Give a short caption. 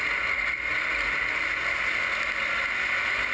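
Dirt-track race car engine running hard at racing speed, heard from inside the cockpit: loud and unbroken, its pitch rising and falling slightly.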